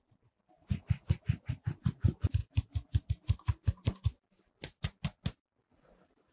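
Fine-mesh metal sieve tapped to sift flour: a quick run of light taps, about five a second, for a few seconds, then four sharper, louder taps.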